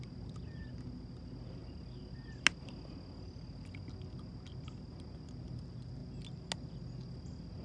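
An insect trilling steadily on one continuous high note, with two sharp clicks about four seconds apart, the first the louder.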